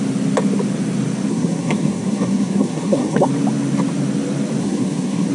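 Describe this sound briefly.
Bass boat's bow-mounted electric trolling motor humming steadily.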